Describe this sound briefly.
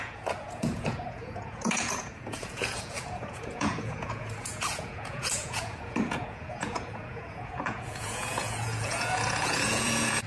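Cordless drill boring pilot holes through the car's sheet-metal firewall in short runs.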